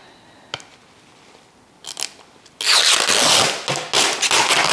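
Protective film being peeled off a plastic shelf panel: a few light clicks of the panel being handled, then, about three seconds in, a loud crackling rip in several pulls.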